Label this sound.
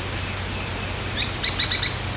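bird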